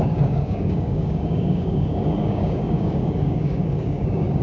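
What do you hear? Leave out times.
Malayan Railway ETS electric train running at speed, heard from inside the passenger car: a steady rumble of wheels on the track, with an occasional short knock.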